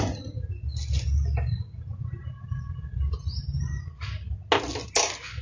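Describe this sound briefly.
Whole coriander and fennel seeds, with cinnamon and cloves, dry-roasting in a nonstick pan without oil while a wooden spatula stirs them. The sound is a scraping hiss full of small clicks as the seeds shuffle against the pan.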